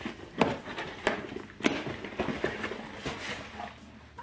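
Scissors cutting through the packing tape of a cardboard shipping box, then the flaps pulled open, heard as a run of short sharp scrapes and rustles. Near the end, a loud, high-pitched vocal exclamation with a gliding pitch.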